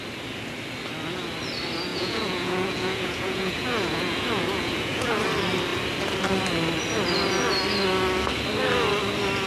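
Bees buzzing: several overlapping hums that drift up and down in pitch as they fly about. There is a single sharp click near the end.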